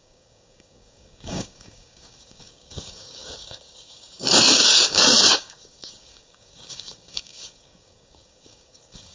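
A person blowing their nose hard, a loud double blast about four and a half seconds in. A shorter, fainter burst comes earlier.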